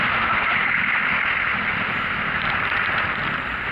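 Steady rush of wind over the microphone and road noise from riding through slow traffic, with a few faint ticks about three seconds in.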